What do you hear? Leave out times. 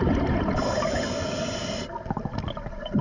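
Scuba diver breathing through an Atomic regulator underwater: a short hissing inhalation.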